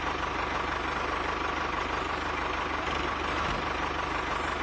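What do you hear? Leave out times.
Mini tractor engine running steadily as it drives, with a constant whine above the low running sound.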